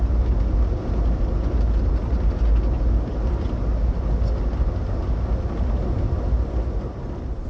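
Steady rumble and rushing of the Amtrak Southwest Chief passenger train running along the track, heard from inside a coach car.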